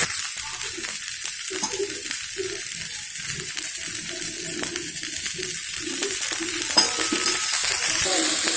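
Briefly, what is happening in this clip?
Dosa batter sizzling loudly on a hot flat griddle (tawa) as it is spread and cooks.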